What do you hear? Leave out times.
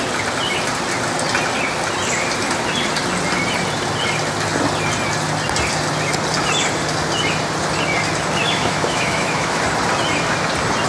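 Soft, steady rain falling on trees, with small birds chirping on and off throughout.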